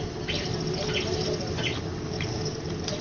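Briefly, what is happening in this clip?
Chewing a bite of crispy fried chicken tender: irregular small crunches and mouth clicks over a steady low hum.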